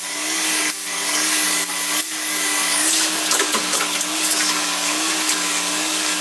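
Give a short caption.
CNC machining centre drilling the rocker-cover bolt holes in a Rover V8 cylinder head.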